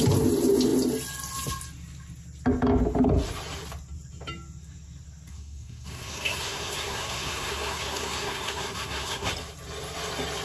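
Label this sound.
kitchen sink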